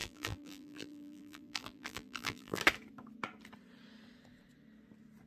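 A tarot deck being shuffled by hand: a quick run of small clicks and slaps of card against card, which thins out after about three and a half seconds.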